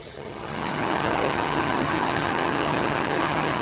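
Steady rushing noise of an airliner cabin's air conditioning, starting about a second in.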